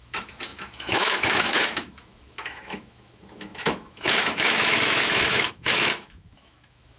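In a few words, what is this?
impact wrench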